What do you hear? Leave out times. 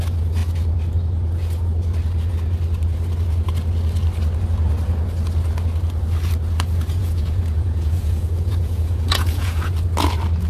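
Soil being scooped by gloved hands from a metal basin and packed into a banana-leaf pot: scattered crunches and scrapes with a few sharp clicks, over a steady low hum.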